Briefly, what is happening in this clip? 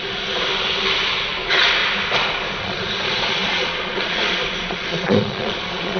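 Ice hockey play close to the goal: skates scraping and sticks and puck clacking on the ice over a steady rink hum.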